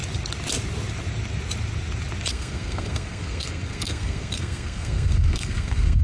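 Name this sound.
knife cutting plastic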